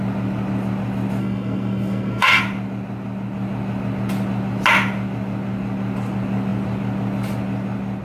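Kitchen knife cutting through a potato and knocking sharply on a plastic cutting board twice, about two and a half seconds apart, with a few lighter taps, over a steady low hum.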